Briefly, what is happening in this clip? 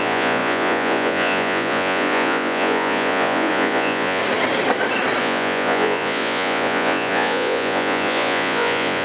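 Double-stack intermodal freight train rolling past at speed: a steady rush of steel wheels on rail, with an irregular rattling clatter from the cars.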